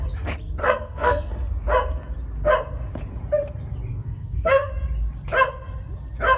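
A dog barking over and over, short sharp barks about once a second.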